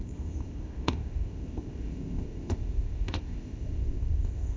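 Tennis balls knocking sharply three times on the hard court and racket, over a steady low rumble. A bird chirps faintly twice, once near the start and once near the end.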